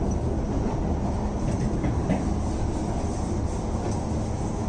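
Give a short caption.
Kawasaki Heavy Industries C151 metro train heard from inside the carriage while running at speed: a steady rumble of wheels on rail with a steady hum, and a few light clicks from the track.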